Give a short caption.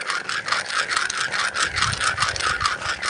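Insects buzzing.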